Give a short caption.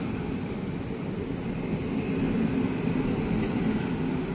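EP07 electric locomotive pulling a passenger train out.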